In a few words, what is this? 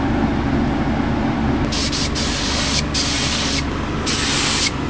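spray gun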